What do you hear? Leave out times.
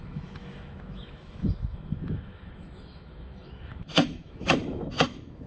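A hammer driving steel spikes down through plastic landscape edging into the ground.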